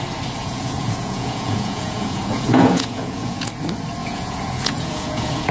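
Kitchen food-preparation sounds: a steady hiss with several short knocks and clatters, the loudest a little under three seconds in.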